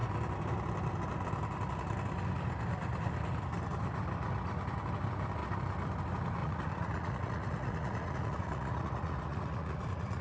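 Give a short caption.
Outboard boat engines idling steadily, with a faint steady tone above the low running sound.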